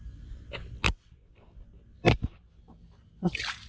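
Water dripping and splashing close to the microphone, with two sharp splats about one and two seconds in and a short splash near the end.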